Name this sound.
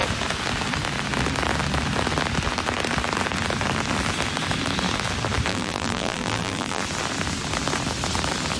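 rain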